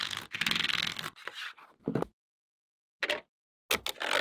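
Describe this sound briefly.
Small magnetic balls clicking sharply as they snap together, with scraping and rattling as the balls are pushed and slid across a hard surface.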